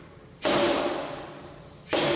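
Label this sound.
makiwara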